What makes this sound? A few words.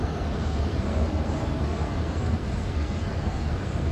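traffic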